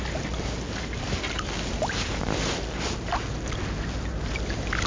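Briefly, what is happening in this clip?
Lake water sloshing and lapping around a person wading waist-deep, with a few light splashes scattered through.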